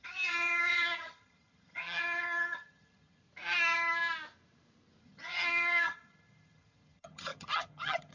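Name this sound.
animal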